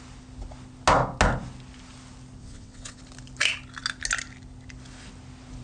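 A raw egg being cracked: two sharp knocks as the shell is struck, then a quick run of small crackles and clicks as the shell is pulled apart and the egg drops into a saucepan.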